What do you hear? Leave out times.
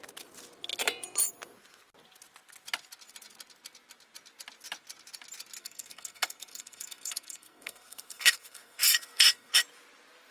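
Scattered metal clicks and clanks of a four-way cross lug wrench working the lug nuts of a Toyota Fortuner's front wheel as the nuts are cracked loose.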